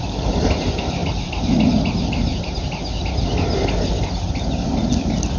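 Thick frozen-fruit smoothie pouring from a portable blender vessel into a glass: faint, soft gurgling of a slow, heavy stream, with a slightly louder swell about one and a half seconds in.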